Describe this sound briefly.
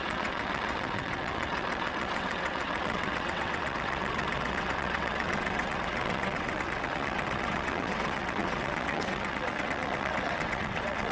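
Farm tractor's diesel engine running steadily at idle, with a fast, even firing beat.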